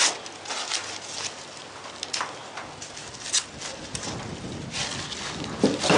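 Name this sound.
corn husks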